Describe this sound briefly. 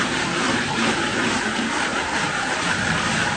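A hand float rubbing over freshly applied textured thin-coat render, a steady gritty scraping as the render is worked to its finish.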